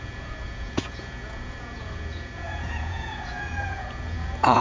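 A rooster crowing once, a call of about a second and a half beginning about two and a half seconds in. Near the end, a short loud burst of noise close to the microphone.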